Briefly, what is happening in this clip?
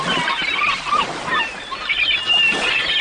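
Birds calling over and over in many short calls.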